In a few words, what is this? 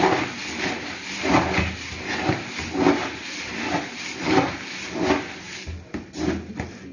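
spoon stirring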